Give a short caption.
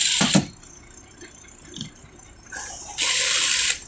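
Cordless drill running and boring into the bus's plastic dashboard in bursts.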